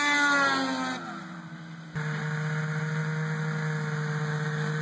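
A snowmobile engine passing close by, its pitch rising and then falling as it goes past and fades away. About one and a half seconds in it changes abruptly to a snowmobile engine running at a steady pitch while towing a rider on a sled.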